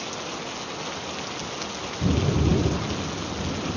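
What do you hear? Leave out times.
Steady rain falling and splashing.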